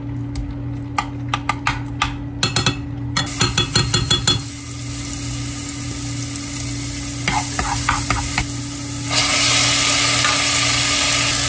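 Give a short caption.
Pots and utensils clacking and knocking as spaghetti is handled between a pot and a frying pan.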